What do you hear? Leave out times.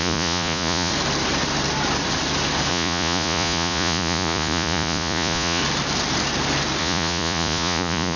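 A heavy engine running steadily, a low even hum under a loud, constant rushing noise.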